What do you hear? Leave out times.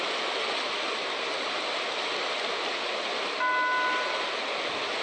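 River water rushing steadily through a shallow weir and around concrete wave-breaker blocks.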